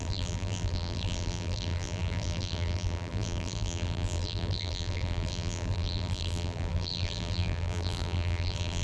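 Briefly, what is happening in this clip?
Small songbirds chirping and calling on and off, many short high notes, over a steady low rumble and a faint hum.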